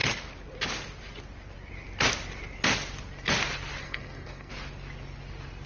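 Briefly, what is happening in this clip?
Folding military shovel multi-tool chopping into a sapling's wood.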